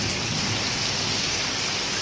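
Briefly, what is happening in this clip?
Steady rain falling: a dense, even hiss with small drop splats scattered through it, and a few faint low rumbles now and then.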